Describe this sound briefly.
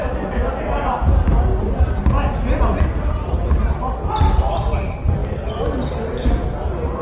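Basketball game play: a basketball bouncing on a hardwood court amid players' calls and footsteps in a large sports hall.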